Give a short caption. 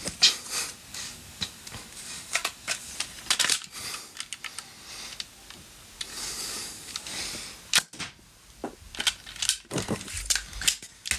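Plastic toy foam-dart blasters being handled: a run of sharp, irregular plastic clicks, knocks and rattles.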